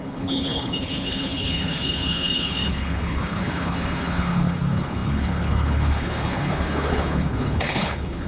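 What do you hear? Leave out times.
Steady road traffic noise.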